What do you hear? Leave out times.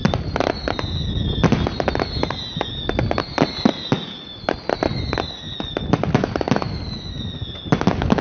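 Fireworks display: a dense run of sharp bangs from aerial shells bursting, one after another without pause.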